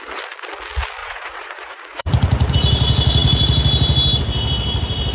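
Road and traffic noise. About two seconds in, it cuts abruptly to a loud vehicle engine running close by, with a fast, steady pulse.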